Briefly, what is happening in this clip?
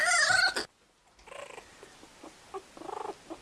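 Kitten and puppy play-fighting, with a run of short, rough animal vocal sounds.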